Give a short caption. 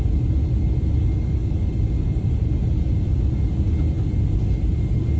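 Airliner cabin noise during the landing roll-out: a steady deep rumble of the jet engines and the wheels on the runway, easing slightly as the aircraft slows, with a faint steady high whine.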